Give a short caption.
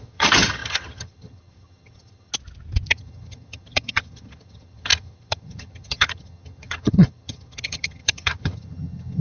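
Small metal clicks and jangles of split rings and single inline hooks being worked onto a resin lure with split-ring pliers, irregular and spread through the whole stretch.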